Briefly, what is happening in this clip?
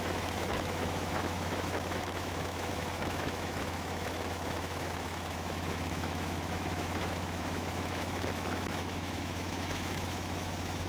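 Motorcycle running at road speed, a steady low engine drone under a loud rush of wind.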